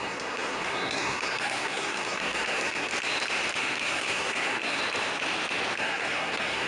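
A quick series of light clicks, about four a second, over a faint high steady tone that comes and goes.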